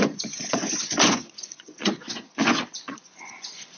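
Close handling noise: about half a dozen irregular knocks and rustles as the camera and a hand move about the front of a utility vehicle, with no engine running.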